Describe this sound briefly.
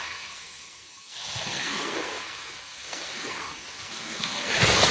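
Sea waves washing onto a shore.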